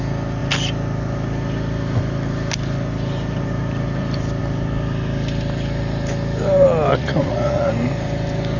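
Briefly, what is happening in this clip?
Steady machine hum of several held tones.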